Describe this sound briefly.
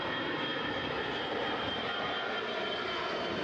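Airbus A320's twin jet engines at takeoff thrust.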